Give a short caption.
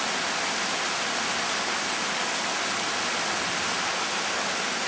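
Small waterfall pouring over a rock ledge into a plunge pool, with the stream rushing over stones below: a steady rush of falling and running water.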